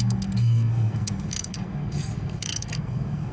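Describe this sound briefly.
Hand socket ratchet clicking in short runs while glow plugs are worked loose from a diesel cylinder head, with scattered metal-on-metal clinks of the tool and socket.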